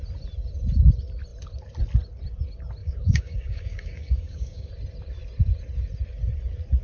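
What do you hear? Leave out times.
Wind buffeting the microphone outdoors in uneven low gusts, with a faint steady hum and a few light clicks.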